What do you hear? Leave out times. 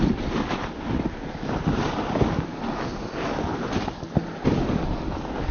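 Fatbike riding noise: wind buffeting the microphone over the rumble of fat tyres rolling on packed snow, with the bike knocking and rattling over bumps throughout.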